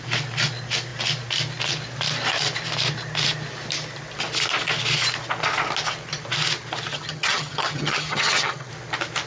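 A 1960 Smith Corona Electra semi-electric typewriter's motor hums steadily while paper is fed in. Over the hum come many irregular clicks, ratcheting and paper rustling as the sheets go behind the platen and the platen knob is turned.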